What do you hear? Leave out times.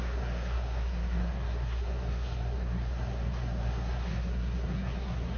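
Heavy diesel engine of earthmoving machinery running steadily, a loud, even low drone that does not rise or fall.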